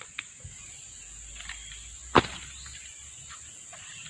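Steps and rustling in dry leaf litter begin near the end, a few small crackles among them, after a quiet stretch broken by one sharp click about two seconds in. Under it all is a steady high insect drone.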